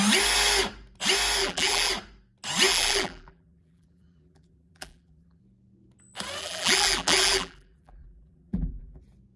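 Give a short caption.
Milwaukee M18 Fuel 2853 brushless 1/4-inch impact driver, fitted with a 1/2-inch stubby anvil, run with no load in a series of trigger pulls. The motor whine rises as it spins up each time.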